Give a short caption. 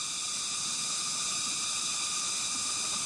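Steady high-pitched hiss of an insect chorus.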